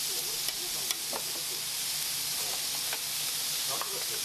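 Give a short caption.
Steady sizzling hiss from a tabletop grill, with frequent light clinks and taps of utensils.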